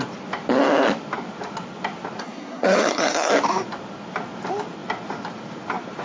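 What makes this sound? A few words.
voice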